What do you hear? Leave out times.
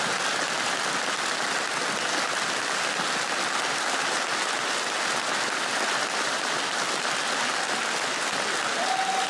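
Studio audience applauding, a long, steady round of clapping from a large crowd.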